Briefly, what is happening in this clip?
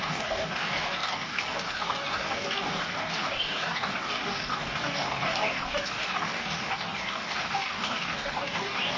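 Creek water draining into an unclogged culvert, a steady trickling and dribbling that runs on without a break.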